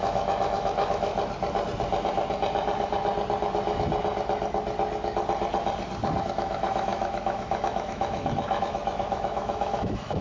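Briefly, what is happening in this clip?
Engine of a small diesel shunting tractor running steadily as it moves a rake of old wooden passenger coaches. A few short knocks from the wheels and couplings come through at intervals.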